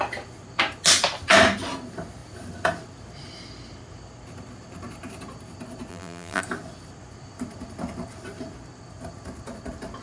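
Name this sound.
handling noise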